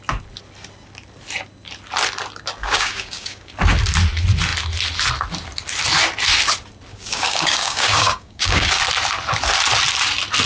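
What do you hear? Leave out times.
Baking paper crinkling and rustling in bursts as hands roll a herb kuku sheet up into a log inside it.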